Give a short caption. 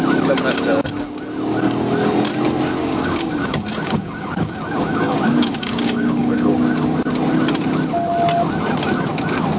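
Police cruiser siren sounding during a pursuit, heard from inside the car, its pitch sweeping up and down in wail and faster yelp cycles over engine and road noise at highway speed.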